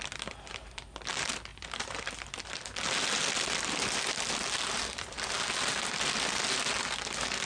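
Clear plastic vacuum-compressed bag packed with yarn skeins crinkling as it is handled and turned over. The crinkling comes in several bouts and is loudest about halfway through.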